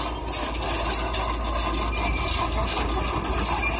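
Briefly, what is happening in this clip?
Diesel engine of a Hitachi hydraulic excavator running steadily, with a couple of faint knocks.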